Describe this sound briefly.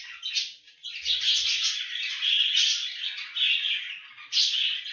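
Budgerigars chattering: a dense, continuous warble of short squawks, chirps and sharp clicks.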